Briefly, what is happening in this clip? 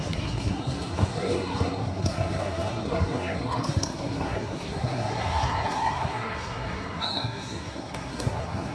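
A basketball bouncing on an indoor hardwood-style court, with overlapping voices of players and spectators echoing in a large hall. A few short high tones cut through now and then.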